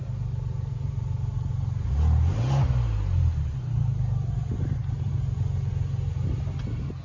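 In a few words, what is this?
SUV engine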